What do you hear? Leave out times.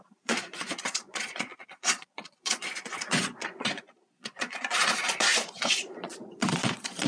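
Plastic Blu-ray cases and their cardboard slipcovers being handled and a printed art card slid out of a case: irregular clicks and taps with short spells of rubbing and sliding.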